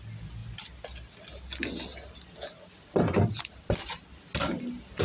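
Handling noise from unboxing metal CNC parts, a spindle motor and a Z-axis assembly, then four short knocks in the last two and a half seconds as the parts are moved and set down.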